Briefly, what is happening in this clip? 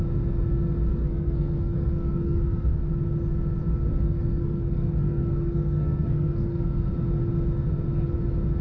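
Airbus A320 cabin noise while taxiing, heard from inside the cabin: the jet engines run at low taxi thrust as a steady hum with one constant droning tone over a low rumble.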